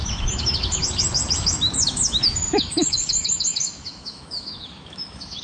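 Small songbirds singing: rapid, repeated high chirps and trills overlapping one another. A low rumble underneath stops about three and a half seconds in.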